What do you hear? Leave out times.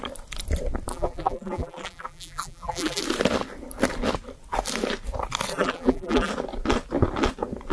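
Close-miked eating: crisp bites and crunchy chewing of breaded, fried mozzarella cheese sticks, with wet chewing and slurping of cheese-sauced noodles between bites.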